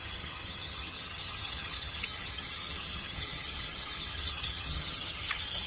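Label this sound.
pepper grinder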